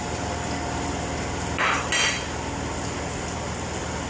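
Two quick clinks of kitchen utensils against a pan or plate, close together, over a steady background hum.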